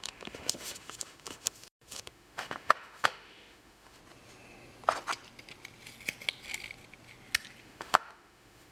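Scattered small clicks, taps and crinkles of fingers pressing clear adhesive tape down over a laptop screen's flat ribbon-cable connector.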